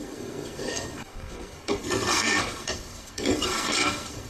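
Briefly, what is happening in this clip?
A metal ladle scraping and knocking against a metal cooking pot as semolina is stirred and roasted in ghee for halwa, in irregular strokes with a few sharp clinks.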